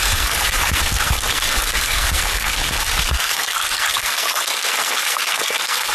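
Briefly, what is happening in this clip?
Shallow creek trickling and splashing over rocks and a small cascade, a steady rushing hiss.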